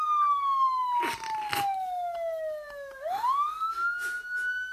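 Toy police car's siren wailing: one slow falling sweep lasting about three seconds, then a quick rise back up to a held high tone. Two brief sharp sounds come partway through the fall.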